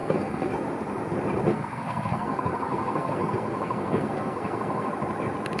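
Charcoal fire burning in a portable barbecue grill: a steady rush of flames with small scattered crackles. A faint steady tone with a fast flutter runs through the middle, and near the end the sound cuts out for an instant and returns louder and deeper.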